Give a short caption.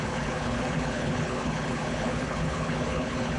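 Goodman GKS9 high-efficiency gas furnace starting up: the draft inducer motor runs with a steady hum.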